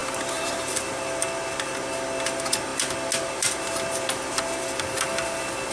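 Small scattered clicks and taps of a car DVD player's sheet-metal disc mechanism being handled and fitted into its chassis, with three sharper clicks close together about three seconds in. A steady hum lies under them.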